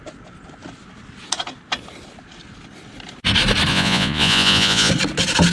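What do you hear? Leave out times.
Small metal clicks of bolts, washers and a combination wrench being worked on a bulldozer's steel steering clutch cover plate.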